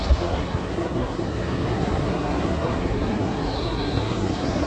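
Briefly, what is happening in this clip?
Busy railway station platform ambience.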